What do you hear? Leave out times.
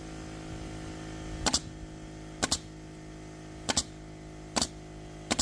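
Nail gun driving nails into the wooden box.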